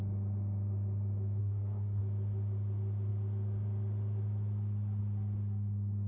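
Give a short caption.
Polaris Slingshot's four-cylinder engine running at a steady cruise as the open three-wheeler is driven, a constant low drone that holds nearly the same pitch throughout.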